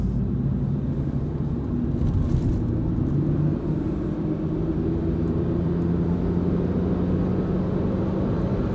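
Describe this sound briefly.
Car engine and tyre noise heard from inside the cabin as the car accelerates onto an expressway.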